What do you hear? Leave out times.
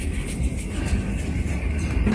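Hands rolling soft dough balls on a floured tabletop, a faint rubbing, with a few light knocks.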